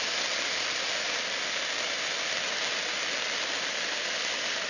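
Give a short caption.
Ground fountain firework spraying sparks with a steady high hiss.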